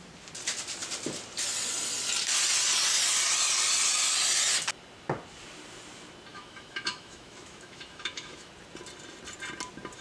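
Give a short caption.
Workshop metalwork on a bare aluminium motorcycle engine casting: a sharp hammer-like strike on a steel driver.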